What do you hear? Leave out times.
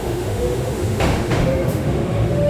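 An electric train accelerating away from a station, heard from inside the car: the traction motors whine and rise steadily in pitch over a low running rumble, with the wheels clicking over rail joints now and then.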